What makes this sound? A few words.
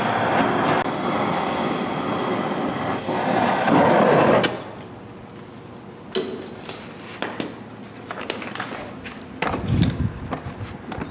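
air compressor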